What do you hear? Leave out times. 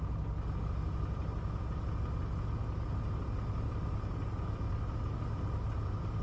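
Vehicle engine running steadily with a faint whine.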